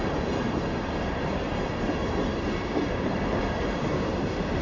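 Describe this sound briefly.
Freight cars (tank cars, covered hoppers and gondolas) rolling past close by: a steady rumble of steel wheels on the rails with rhythmic clickety-clack, which comes in louder spells of rapid clacks as the wheel sets go by.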